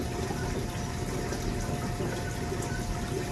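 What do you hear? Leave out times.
Steady running-water and pump noise from a reef aquarium's circulation, with a faint constant whine.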